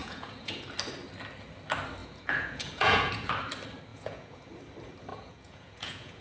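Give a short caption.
Close-up eating sounds.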